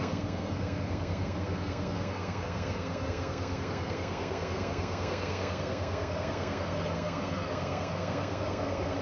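Maxxi Bimo X rice combine harvester running close by while cutting and threshing rice: a loud, steady drone of its engine and threshing machinery, with a deep hum underneath and a faint high whine.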